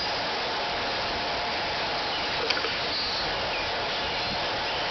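Steady outdoor background noise with a few faint, short high chirps and a single light click a little past halfway.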